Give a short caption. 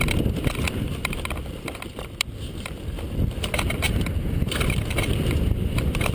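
Mountain bike descending a rocky dirt trail: wind buffets the mount-camera's microphone, over the rumble of tyres on dirt and gravel and frequent clicks and knocks from the bike rattling over stones.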